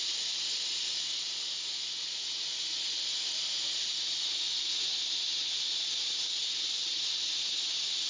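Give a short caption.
Steady, loud hiss of compressed air rushing through an adjustable air-atomizing spray nozzle as it sprays a fine mist.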